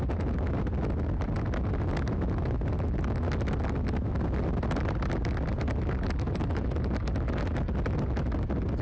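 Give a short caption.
A car driving at highway speed, heard from inside the cabin: a loud, steady low rumble of road and wind noise, with wind buffeting the microphone.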